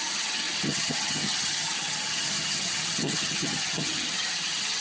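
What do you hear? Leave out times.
Steam hissing steadily from Bulleid Battle of Britain class steam locomotive 34070 Manston while it stands at rest, with a few light knocks.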